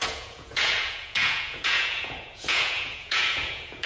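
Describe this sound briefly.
Wooden staffs clacking against each other in a two-person Shaolin staff set.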